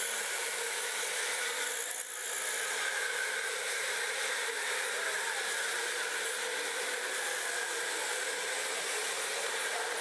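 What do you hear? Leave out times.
Electric go-karts running on an indoor track: a steady high-pitched motor whine over a hiss.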